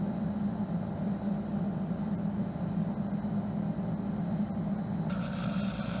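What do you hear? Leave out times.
Fuel-fired steam boiler running with a steady, loud drone.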